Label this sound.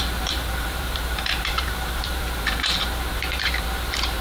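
plastic case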